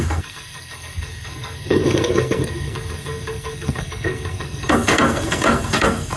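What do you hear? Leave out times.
Soy chorizo and eggs sizzling in a nonstick frying pan on a propane camp stove.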